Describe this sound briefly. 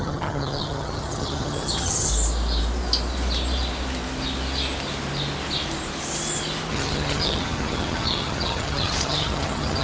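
Birds chirping outdoors: short high calls repeat throughout over a steady background hiss.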